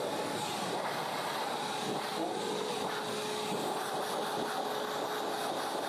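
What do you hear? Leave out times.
Canister wet/dry shop vacuum running steadily as a blower, air rushing from its hose nozzle through a goat's long coat, with a steady whine over the rush.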